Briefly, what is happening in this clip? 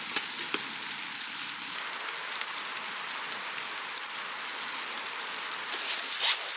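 A steady hiss throughout.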